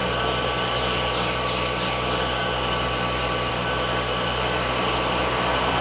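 Electric disc sander running steadily, a knife blade held against its wet sandpaper disc: a steady motor hum under an even hiss of wet sanding.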